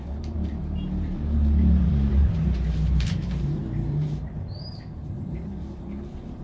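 Low engine rumble of a passing motor vehicle, swelling about one and a half seconds in and then fading. Over it come scattered light clicks of a metal spoon against a plastic tub as mashed sweet potato is spread and smoothed, and a single short bird chirp a little past the middle.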